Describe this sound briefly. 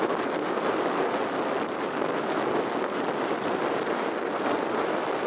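Rough sea surf washing in and breaking over shoreline rocks in a heavy swell: a steady rushing of water with no single loud crash.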